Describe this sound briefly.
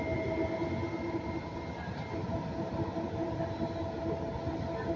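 VAL 208 rubber-tyred automated metro running at speed through a tunnel, heard from inside the car: a steady electric motor whine over a continuous rolling rumble.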